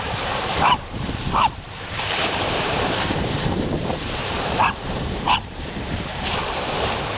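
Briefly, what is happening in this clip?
Small dog giving short, sharp barks at irregular intervals, over the steady wash of small waves breaking on the shore.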